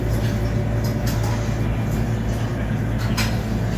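A steady low hum in a small room, with a few faint clicks about a second in and again near the end.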